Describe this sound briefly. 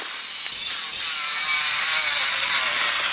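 Off-road motorcycle engines revving hard as riders pass close by.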